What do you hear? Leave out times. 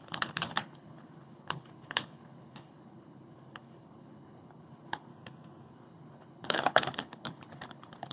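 Thin clear plastic wrapping of individually packed dorayaki crinkling as it is handled and torn open.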